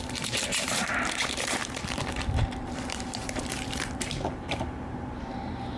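Foil wrapper of a basketball trading-card pack crinkling as it is torn open and peeled away, dense for about two seconds, then a few scattered crinkles and clicks.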